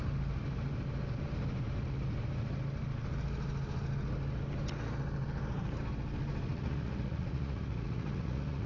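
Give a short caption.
Go-kart engines running on the starting grid, a steady loud buzz.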